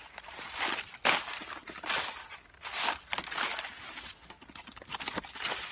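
Stiff fan-palm fronds rustling and crackling in short, uneven bursts as a hand pushes and parts them.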